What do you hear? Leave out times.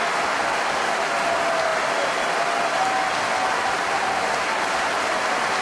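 Opera-house audience applauding steadily throughout, with scattered cheering voices in the clapping.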